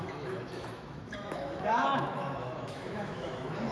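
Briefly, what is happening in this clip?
Table tennis balls clicking off bats and the table in scattered, irregular sharp ticks.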